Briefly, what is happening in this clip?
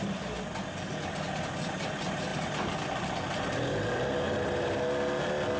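Warmed-up CG Marine 9.9 hp MAX two-stroke outboard idling.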